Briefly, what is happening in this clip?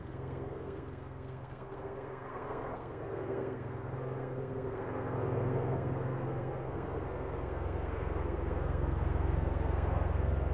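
Low-flying military helicopter, its rotor and engine sound growing steadily louder as it comes closer.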